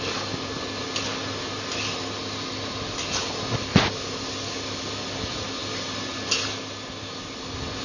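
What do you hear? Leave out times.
Metal spatula scraping and clinking against a wok as a stir-fry of eggplant and shrimp is lifted out onto a plate, a sharp clink now and then.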